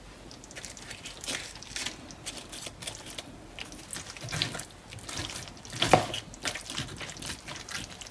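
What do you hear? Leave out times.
Knife and fork carving a roast chicken on a plastic cutting board: meat and skin pulled and torn from the carcass, with irregular sharp clicks and scrapes of the utensils.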